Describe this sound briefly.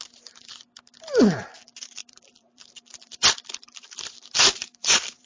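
A foil trading-card pack being torn open and its wrapper crinkled.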